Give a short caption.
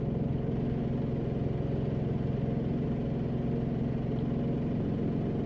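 Suzuki Alto Turbo RS's small three-cylinder turbo engine idling steadily with the car at a standstill, heard from inside the cabin.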